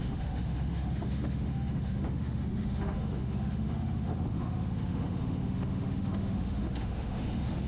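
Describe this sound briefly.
Harley-Davidson V-twin motorcycle engine running steadily at cruising speed, with wind noise on the microphone.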